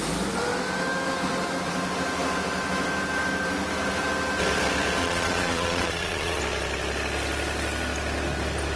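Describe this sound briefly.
Menck M260 cable dragline's engine running steadily.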